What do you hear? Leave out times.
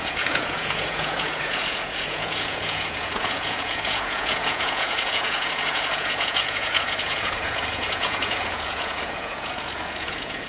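HO-scale model train running along its track, heard from a camcorder riding on one of its wagons: a steady whirr of the small locomotive motor and wheels rolling on the rails, rising and falling a little, with occasional light clicks.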